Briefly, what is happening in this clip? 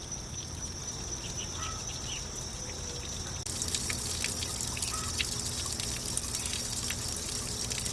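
Outdoor ambience of insects chirring steadily in a high, even band.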